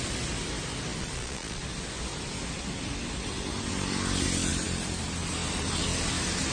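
Road traffic running steadily at a junction: engine rumble from waiting and moving vehicles, with motorcycles passing close by about four seconds in.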